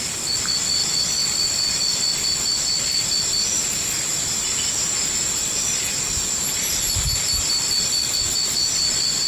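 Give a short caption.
Outdoor summer insect chorus.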